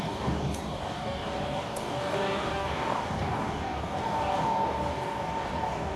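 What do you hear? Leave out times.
Kawasaki C151 metro train's traction motors whining as it runs between stations.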